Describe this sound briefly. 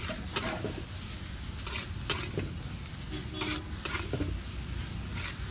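Noodles sizzling in a hot wok while being stir-fried, with a metal spatula scraping and clacking against the wok in frequent sharp knocks over a steady frying hiss.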